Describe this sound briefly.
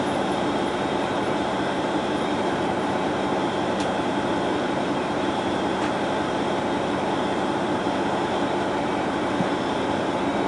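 Steady hum inside a standing Mitsubishi Fuso Aero Midi route bus: the diesel engine idling and the air conditioning running.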